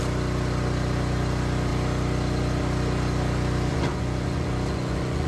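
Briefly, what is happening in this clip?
Gas engine of a Wolfe Ridge 28-ton high-output log splitter running steadily while rounds are split, with wood cracking and splitting several times. The engine note changes a few times as the splitter works.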